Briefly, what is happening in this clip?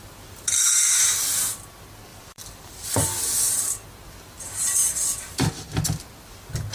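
Kitchen tap water running into a rice cooker's inner pot as rice is washed: a few short splashes first.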